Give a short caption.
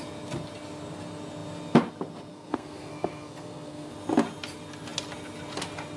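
Wooden cabinet panels knocking and bumping as they are fitted together over a steady low hum.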